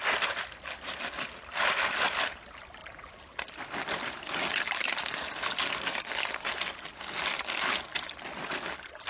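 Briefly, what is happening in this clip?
Live snails scrubbed together in water in a bamboo basket.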